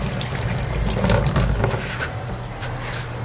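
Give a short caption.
Water running from a sink tap over hands being washed, with splashing and small knocks against the basin. A rooster crows in the background a few times.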